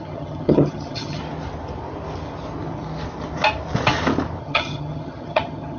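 Handling noise of pedestal paving: a sharp knock about half a second in as a paving tile is set down on its plastic pedestals, then a few short clicks and clinks as a metal level is laid across the tile edges.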